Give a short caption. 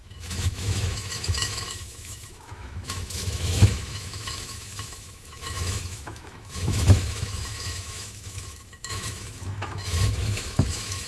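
A single sharp clink.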